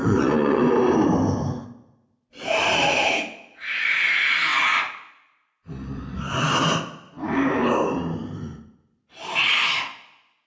Sound effects > Other
Demons or moster sounds
Sounds for your next monster, such as a demon or zombie, for your scary game or movie. These sounds have snarls, growls, and screams of the creatures.
creature, growl, horror, monster, roar, scary